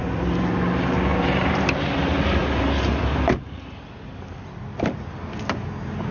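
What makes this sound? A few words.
car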